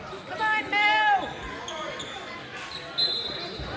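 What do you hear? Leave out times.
A basketball bouncing on a gym court, with spectators' voices and shouts in a large echoing gym.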